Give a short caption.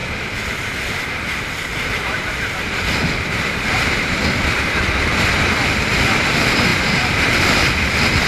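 SR500 inflatable boat under way through rough, wind-driven sea: a steady rush of wind and water, with wind buffeting the microphone.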